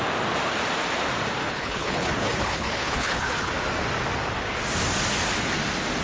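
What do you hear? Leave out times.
Heavy ocean surf breaking on a rocky shore: a steady wash of crashing waves.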